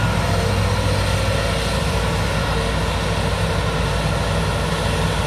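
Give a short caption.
Hitachi Zaxis 350LCH excavator's diesel engine running steadily while the machine works, swinging from the dump truck back to the sand pile.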